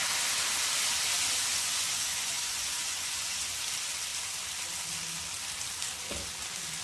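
Green-chickpea batter frying in hot mustard oil in a nonstick pan: a steady sizzle, loudest as the batter first hits the oil and easing slightly after. A short soft knock about six seconds in.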